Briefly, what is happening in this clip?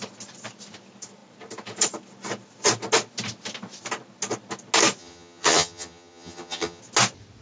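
Irregular sharp clicks and knocks of the LCD TV panel's plastic and metal frame parts and glass being handled and fitted together.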